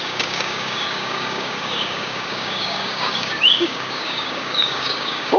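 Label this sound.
outdoor ambience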